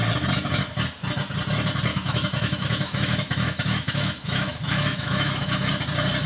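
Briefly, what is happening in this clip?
A 2000 Volvo V70 XC's five-cylinder engine running, its sound swelling and dropping back several times.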